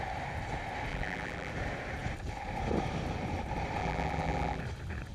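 Wind and water rushing past an AC45 catamaran sailing at speed: a steady rushing hiss over a low rumble, with one sharp knock about three seconds in. The rushing drops away near the end.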